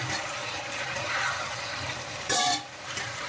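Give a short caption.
Chicken pieces sizzling in hot mustard oil in a metal kadai while a metal spatula scoops them out, clanking and scraping against the pan.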